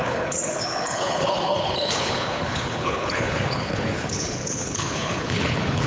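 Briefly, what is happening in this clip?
Basketball game sounds in a large gym: the ball bouncing on the hardwood court among indistinct voices, with the echo of the hall.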